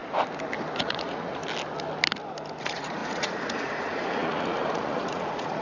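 Light clicks and rustles of hands untangling a mackerel feather rig, with line, small swivels and beads knocking together, mostly in the first half. Underneath is a steady wash of outdoor background noise that swells a little towards the middle.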